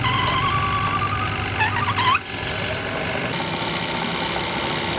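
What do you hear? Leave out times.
Metal lathe running with a large steel gear spinning in its chuck: a steady machine hum.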